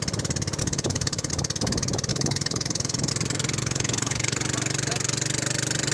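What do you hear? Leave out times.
Small fishing boat's tiller-steered engine running steadily at cruising speed, with a hiss of wind and water over it.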